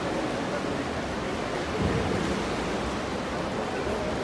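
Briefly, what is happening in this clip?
Steady, echoing din of an indoor swimming pool hall: a continuous wash of splashing from swimmers' freestyle strokes and kicks, with faint voices in the background.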